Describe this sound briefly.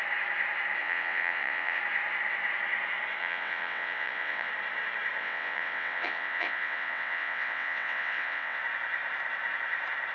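Model MP15 diesel locomotive running on track, its sound decoder playing a steady diesel engine sound through a small speaker that gives it a thin sound with no deep bass.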